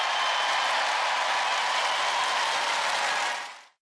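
Studio audience applauding and cheering, a steady wash of clapping that fades out quickly just before the end.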